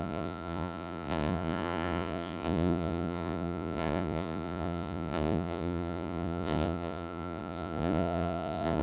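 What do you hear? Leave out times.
Meitetsu 2200 series electric train heard from on board.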